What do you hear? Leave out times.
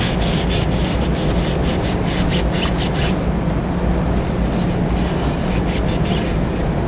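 Rubbing on the outside of the steel barrel of an Eternal Attacker FX-3 12-gauge shotgun as it is wiped clean: runs of short, quick scrubbing strokes, faint.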